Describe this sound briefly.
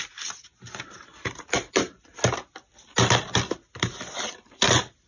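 Plastic DVD cases being handled: irregular clicks, snaps and clacks as the cases are opened, closed and set down on a wooden table, with a few brief rustles.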